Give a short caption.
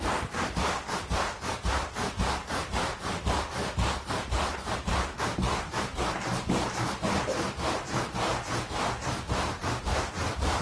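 Rubber squeegee on a long pole drawn across a wet, soapy rug, scraping foam and dirty water out of the pile with a fast, even rhythm.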